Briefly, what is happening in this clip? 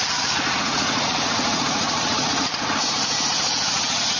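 A stationary single-cylinder diesel engine runs steadily, belt-driving a homemade table circular saw. The blade rips through lamtoro (leucaena) wood in several long cuts, and the high saw noise swells and eases between passes.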